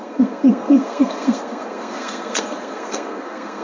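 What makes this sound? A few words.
air rifle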